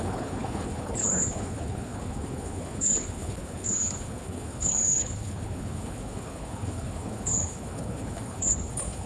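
Common marmosets giving about seven short, high-pitched squeaky calls, spread irregularly, with the one about four and a half seconds in slightly longer, against faint room hiss.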